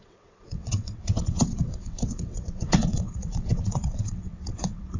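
Computer keyboard typing: a fast, uneven run of faint keystrokes that starts just under half a second in.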